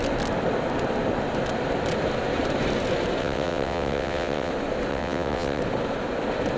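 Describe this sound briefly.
Steady road and engine noise of a car being driven, heard from inside its cabin through a small camera microphone.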